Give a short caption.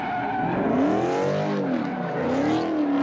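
Dodge Challenger spinning donuts with tyres screeching: the engine is held at high revs and its pitch rises and falls over and over as the car circles.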